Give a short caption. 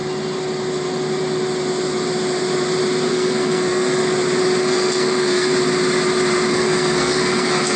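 Schiltrac 92F mountain transporter with a Lüönd Swissprofi loader wagon driving past.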